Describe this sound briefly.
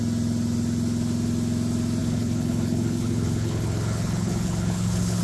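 Chrysler Industrial V8 in a Bombardier snowcoach, fed by a Holley Sniper EFI, running steadily at a raised idle.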